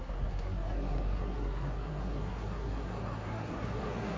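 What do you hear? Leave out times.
Steady low rumble of a running vehicle.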